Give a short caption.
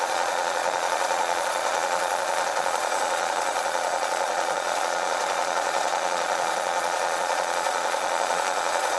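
Detroit Diesel Series 60 engine and Allison transmission of an MCI D4500 transit coach under way, heard from inside the bus as a steady drone with a faint high whine. The recording is processed to cancel passengers' voices, which gives it an odd, hollow quality.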